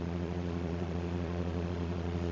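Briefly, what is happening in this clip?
Toyota 4Runner V8 idling steadily just after starting, heard at its exhaust tip.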